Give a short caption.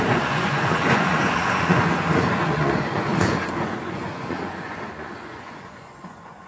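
Ford F-250 diesel pickup truck's engine running as the truck drives away down the driveway.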